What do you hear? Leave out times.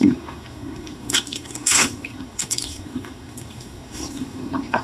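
Close-up eating sounds of a person eating chicken and rice by hand: soft chewing and lip smacks, with sharp wet mouth clicks scattered throughout.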